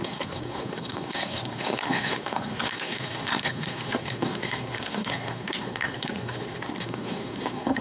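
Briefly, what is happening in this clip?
A sheet of origami paper being folded and creased by hand: irregular crinkling and rustling with many scattered sharp crackles.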